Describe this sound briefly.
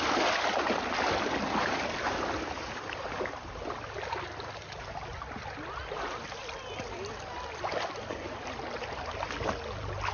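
Pond water splashing and sloshing as a bamboo polo fish trap is plunged into shallow water and a person wades.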